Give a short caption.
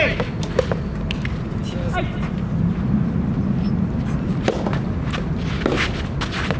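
Sharp taps of a rubber soft tennis ball.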